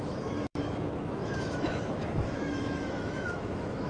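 Steady outdoor background noise of a hushed gathering, with a faint, high, wavering call heard twice in the middle. The sound cuts out for an instant just under a second in.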